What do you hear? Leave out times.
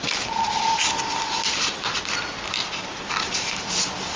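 Sheet of paper being folded and creased by hand into a paper aeroplane: scattered crisp crinkles and rustles.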